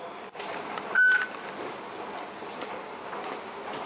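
MRT fare gate card reader giving one short, high beep about a second in, the acceptance tone as a stored-value fare card is tapped at the barrier. A steady hubbub of station ambience runs underneath.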